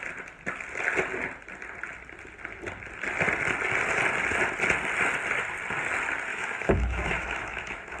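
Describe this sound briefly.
Foil and printed plastic wrapping of a chocolate Easter egg crinkling and rustling as it is pulled open by hand, with scattered sharper crackles.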